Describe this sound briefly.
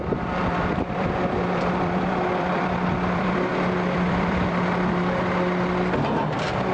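Semi tractor's diesel engine running steadily as the truck backs slowly up to a lowboy trailer's gooseneck.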